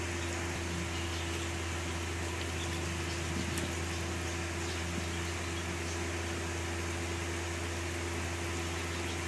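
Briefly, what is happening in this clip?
Chicken curry simmering in a pan, with a faint even sizzle and a few light ticks over a steady low hum.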